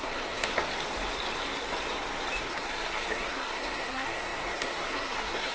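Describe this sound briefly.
Chopped onion, tomato and peanuts sizzling steadily in hot oil in a kadai as they are stirred with a wooden spatula.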